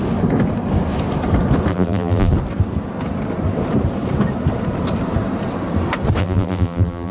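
Toyota 4Runner driving slowly over a rough dirt forest track, heard from inside the cabin: a steady low rumble of engine and tyres, with a few sharp knocks from bumps in the track.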